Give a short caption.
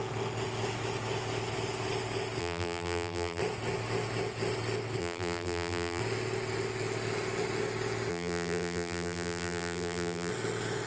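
John Deere tractor's diesel engine running hard under load, pulling a tractor-pull sled, with a steady, loud drone.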